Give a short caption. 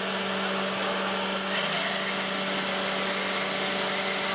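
ITL LMGA 200 automatic band saw running steadily as its blade cuts through a solid round metal bar.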